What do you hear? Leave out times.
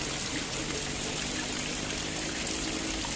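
Steady flow of a trickling stream, with a few sharp clinks of a metal spoon and fork against a pan.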